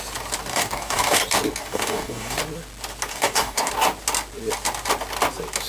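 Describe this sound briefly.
Hard plastic casing of an Epson R265 printer being pressed and worked into place by hand, making a series of irregular clicks and knocks as the cover is fitted back over its pegs and clips.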